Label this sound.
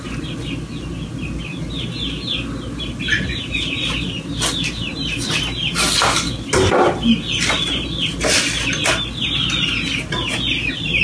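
nestling bird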